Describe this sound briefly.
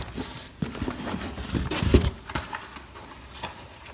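Carded plastic Hot Wheels blister packs being handled and set down: crinkling plastic and card with light clacks.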